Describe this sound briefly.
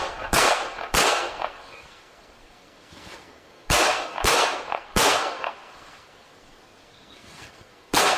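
Girsan Mete SF 9mm pistol fired in three failure drills.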